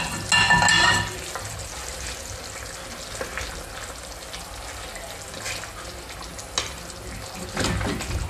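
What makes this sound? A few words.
spatula and pan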